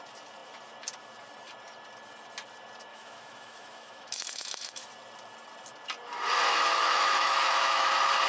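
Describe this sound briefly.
Aerosol can spraying polyurethane finish in short hisses.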